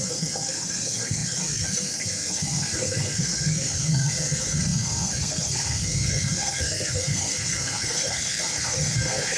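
Flour mill machinery running: a loud, steady rushing hiss with an uneven low rumble beneath it.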